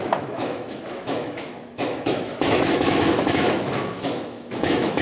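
Paintball fire: a rapid, dense run of sharp pops and smacks from markers shooting and paintballs hitting the barriers, easing briefly about two seconds in before picking up again.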